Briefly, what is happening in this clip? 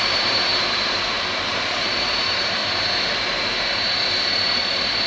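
Boeing 757-200 jet engines running at low power as the airliner taxis on the runway: a steady rushing noise with a high whine held at one pitch.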